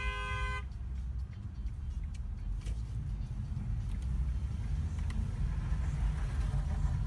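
Steady low road and engine rumble heard from inside a moving car's cabin. A car horn sounds once for about a second at the start.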